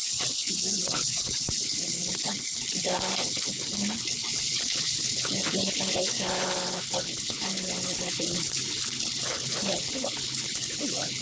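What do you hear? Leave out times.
Chopped onion sizzling steadily in hot oil in a frying pan, stirred now and then with a spatula.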